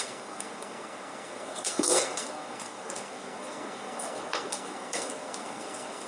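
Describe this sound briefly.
Scattered sharp metallic clicks and taps of jewelry pliers and copper wire as the wire is bent and shaped.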